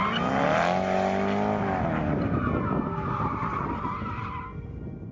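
Koenigsegg supercar's V8 engine being driven hard, its note rising about half a second in and falling away after two seconds, with tyres squealing on tarmac. The sound fades out near the end.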